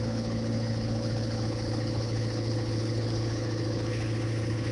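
Passenger boat's engine running steadily underway: a loud, even drone that holds one pitch throughout, heard from on board.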